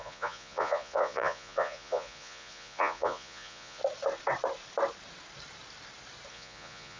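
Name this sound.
stir-frying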